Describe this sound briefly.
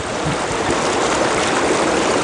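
Intex PureSpa inflatable hot tub's bubble jets running: the air blower drives a steady rushing, bubbling churn through the water.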